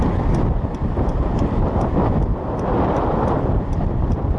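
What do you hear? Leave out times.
Wind buffeting the microphone of a handlebar-mounted camera on a moving mountain bike, mixed with tyre noise on rough asphalt and light clicks and rattles from the bike; the rushing swells louder a few times.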